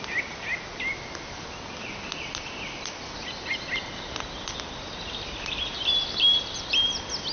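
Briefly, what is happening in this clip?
Woodland songbirds singing short phrases and descending trills, over sharp, scattered clicks of wood crackling in a small burning twig stove.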